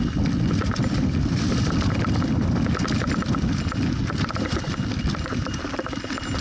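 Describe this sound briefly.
Mountain bike riding noise heard from a camera on the rider: tyres running over a leaf-strewn dirt trail, with the bike rattling and clicking over bumps.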